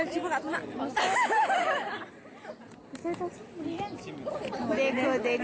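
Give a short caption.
A group of young people chattering and talking over one another.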